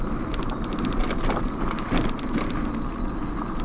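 Riding noise on a cracked concrete road: a steady rumble of wind on the microphone and tyres on the pavement, with a quick run of light clicks about half a second to one and a half seconds in.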